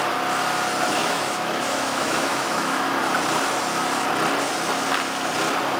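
Airless paint sprayer running steadily: the pump's motor hum under the hiss of coating being sprayed from the gun.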